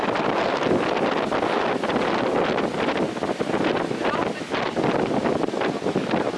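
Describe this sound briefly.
Storm wind buffeting the microphone over rough sea surf breaking on the shore: a loud, continuous rushing roar.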